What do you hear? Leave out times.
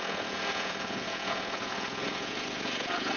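Steady electrical hum with faint voices in the background.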